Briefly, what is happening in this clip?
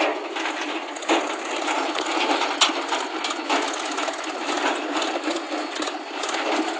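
Tractor diesel engine running as it drives over rough ground, with its empty steel trolley rattling and clanking.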